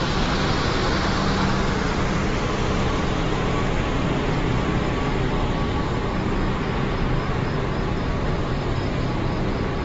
varanasi: by the ghats - ghat walk during black out
a night walk along the ghats during a black out - the frogs kept me company, some sadus by their fires and fire works... march 2008